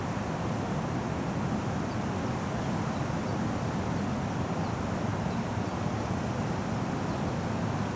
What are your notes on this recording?
ventilation shaft from an oil shale mine 70+ meters below